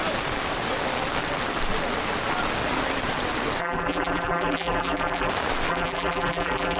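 Heavy rain pouring down, a dense steady hiss of falling drops with small uneven swells in loudness.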